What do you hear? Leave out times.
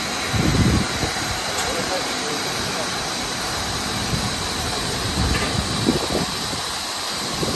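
PVC pipe extrusion line running: a steady mix of machine noise from the extruder, vacuum tank pumps and haul-off, with a thin constant high whine over it.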